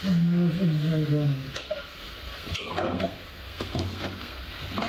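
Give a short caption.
Small electric food chopper running in pulses as its blades chop red onions in a glass bowl.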